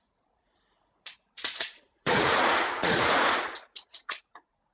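Remington 870 pump-action shotgun fired twice, about three quarters of a second apart, each shot with a long ringing tail. A few short sharp clicks come before the shots and a quick run of them after.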